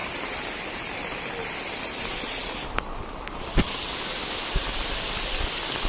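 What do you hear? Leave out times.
Fast floodwater rushing across a road in rain: a steady, loud rushing noise.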